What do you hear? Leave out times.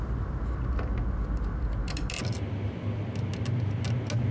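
Scattered light clicks and taps of a small screwdriver turning the two screws that fix a 40mm motherboard fan in place.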